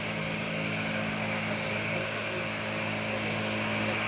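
Airbus A319-112's twin CFM56 jet engines running, a steady roar as the airliner moves down the runway away from the listener.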